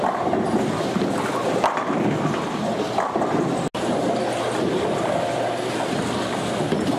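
Steady rumble and clatter of a busy bowling alley: balls rolling down the lanes and pins knocking. The sound drops out for an instant about halfway through.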